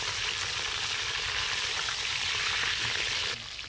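Whole fish deep-frying in hot oil in a wok, a dense sizzle full of crackles. About three and a half seconds in, it drops suddenly to a softer sizzle.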